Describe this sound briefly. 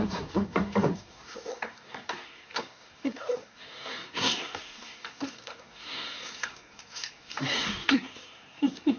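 A wooden stick knocking and scraping against a wooden door and floor as a puppy tries to push it through a hole in the door.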